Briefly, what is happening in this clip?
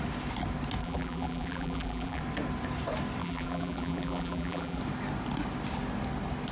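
Basset hound gnawing a twisted rawhide chew, the rawhide squeaking and clicking under her teeth at irregular intervals.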